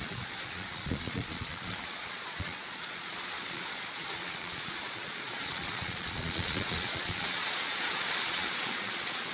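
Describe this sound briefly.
Heavy typhoon rain and strong gusting wind, with the gusts buffeting the microphone as a low rumble that is stronger in the first part.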